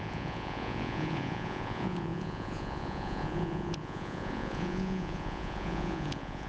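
CrossCountry Voyager diesel multiple unit (Class 220/221) moving past a platform, its underfloor diesel engines giving a steady low drone, with a few sharp clicks scattered through it.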